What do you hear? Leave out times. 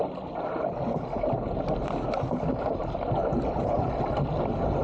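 Steady rush and splash of sea water along a fishing kayak's hull as it is paddled briskly, with the paddle blades dipping in on each stroke.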